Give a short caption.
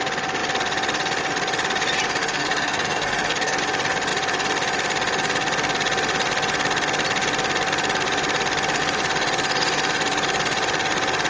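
Super 8 film projector running.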